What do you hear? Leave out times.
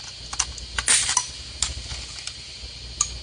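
Sharp plastic clicks and snaps from a 3D-printed print-in-place laptop stand as its parts are cut and flexed free.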